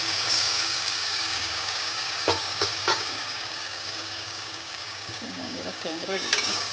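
Manchurian sauce simmering and sizzling in a steel pot as cornflour slurry is stirred in, with three light clicks of a metal ladle against the pot a little over two seconds in.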